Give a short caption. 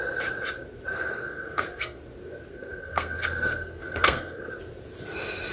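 Baseball trading cards being flipped through by hand, the cards sliding and flicking against one another with faint soft rustles and clicks.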